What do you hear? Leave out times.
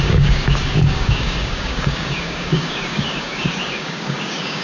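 Birds chirping in the trees, in short scattered calls.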